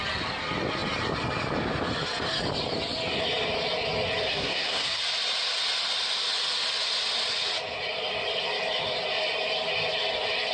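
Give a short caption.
Steam train.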